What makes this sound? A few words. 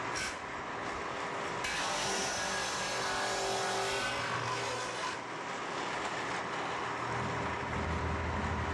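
table saw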